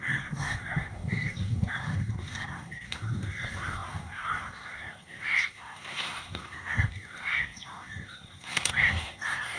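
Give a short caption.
Crows cawing over and over, many short calls through the whole stretch.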